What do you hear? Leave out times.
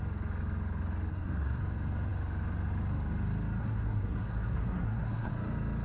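CFMoto ZForce 1000 side-by-side's V-twin engine running steadily under light load as it crawls over a rough dirt trail, heard from the open cab, with a few sharp knocks from the chassis or brush along the way.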